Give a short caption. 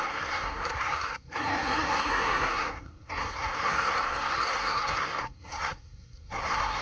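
A metal-tipped pen tool scraping as it is pressed and dragged through white foam, carving grooves along a drawn outline. It is a continuous gritty scraping in long strokes, broken by a few short pauses where the tip lifts off.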